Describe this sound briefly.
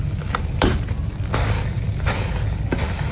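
Wooden spatula stirring and scraping thick, sticky soap paste in a pot, with soft squelches and several sharp knocks of the spatula against the pot.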